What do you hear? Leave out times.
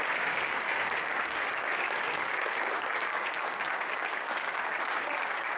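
Audience applauding: sustained clapping from many hands.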